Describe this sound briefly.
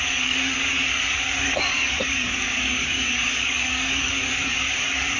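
Steady hissing outdoor background noise.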